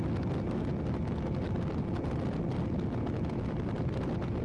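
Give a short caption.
Onboard sound of an MPX Tucan RC airplane in flight: steady wind rush over the phone's microphone.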